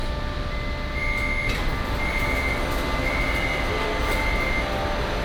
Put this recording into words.
Take the MRT, In the compartment